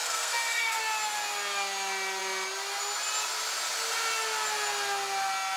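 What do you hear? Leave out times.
Table-mounted wood router running with a steady high whine, its pitch sagging repeatedly in two spells as the bit takes a deep cut through a plywood block fed back and forth along the fence to rout a half-inch slot.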